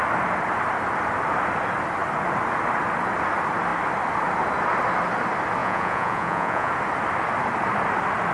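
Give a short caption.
Steady outdoor neighborhood ambience: an even, unbroken background roar with no separate events standing out.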